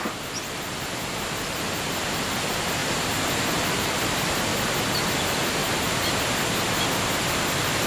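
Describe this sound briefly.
Steady rushing of a waterfall, with a few faint, short bird chirps scattered through.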